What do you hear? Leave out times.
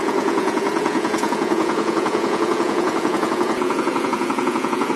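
VST Shakti 130 DI power tiller's single-cylinder diesel engine running steadily with a rapid, even beat.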